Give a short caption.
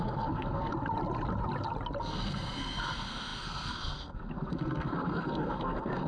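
Scuba diver breathing through a regulator underwater.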